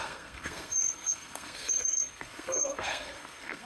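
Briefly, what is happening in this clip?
Fat bike rolling fast down a leaf-covered dirt trail.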